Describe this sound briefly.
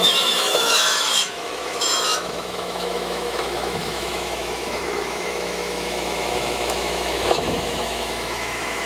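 Northfield Uni-Point radial arm saw running steadily.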